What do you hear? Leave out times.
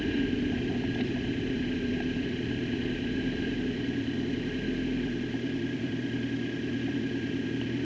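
Onboard sound of a Mygale Formula 4 car's 1.6-litre Ford EcoBoost turbo four-cylinder running at low revs in first gear, crawling at low speed through the pit lane.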